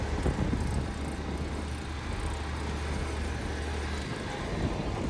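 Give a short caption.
Massey Ferguson 1130 tractor's diesel engine running loud through a straight pipe with no muffler, as the tractor is driven.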